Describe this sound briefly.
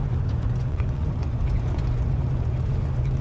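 Vehicle engine and tyre noise heard from inside the cab while driving.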